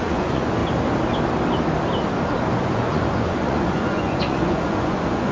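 Scotty's Hardware Bellaire 36-inch ceiling fan running with a steady hum. A few faint, short bird chirps come through in the background.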